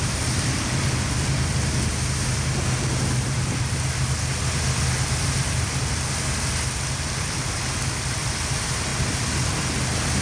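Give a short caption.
Double-stack intermodal train rolling past on a bridge: a steady rumble of container cars and wheels on rail, with wind buffeting the microphone and the rush of a small creek waterfall.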